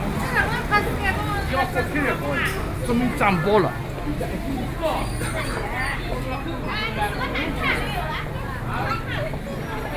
Walking through the streets in traditional markets, Binaural recording, Zoom H6+ Soundman OKM II